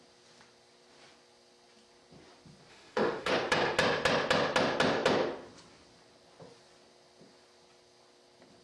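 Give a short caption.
A chisel being struck in quick runs of blows, chopping the waste out between the pins of a half-blind dovetail in a hardwood drawer front.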